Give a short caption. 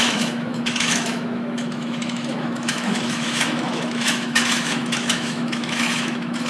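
FRC competition robot driving on carpet.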